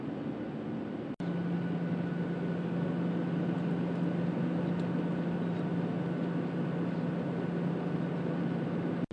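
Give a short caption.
Cabin noise of a Boeing 737-700 in flight: a steady rush of airflow and the drone of its CFM56 turbofan engines.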